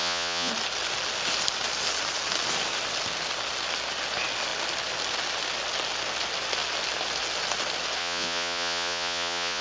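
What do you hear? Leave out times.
Steady rain falling on a tent, an even hiss of drops on the fabric.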